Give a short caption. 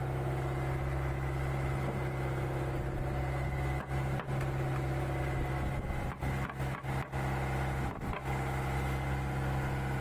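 Fishing boat's engine running steadily with an even drone.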